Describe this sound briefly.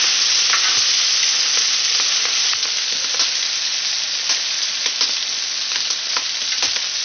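Pork chops and vegetables sizzling in a steel plough-disc pan over a wood fire, with a utensil scraping and clicking against the pan as the food is turned and stirred.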